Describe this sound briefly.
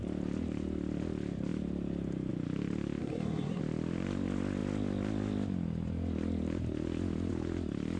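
Kawasaki KLX 125 dirt bike's single-cylinder four-stroke engine working under throttle up a steep, rutted dirt trail, the revs rising and falling with the terrain, with rattling from the rough ground.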